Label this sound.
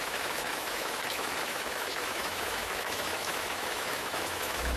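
rain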